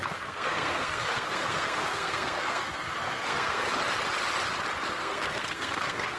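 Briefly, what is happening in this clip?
Motorcycle engine running under way on the ride, mixed with a steady rush of wind and road noise on the microphone.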